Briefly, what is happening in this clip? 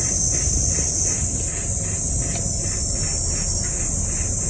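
Cat urinating in a litter box of wood-pellet litter: a faint, steady hiss.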